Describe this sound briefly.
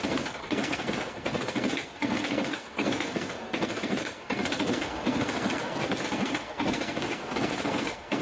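Humsafar Express passenger coaches passing close at speed.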